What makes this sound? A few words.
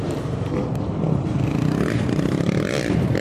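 motorcycle engine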